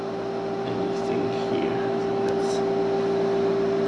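Steady electrical hum with one strong tone, from the transformer and high-voltage bench supplies powering a vacuum-tube logic module.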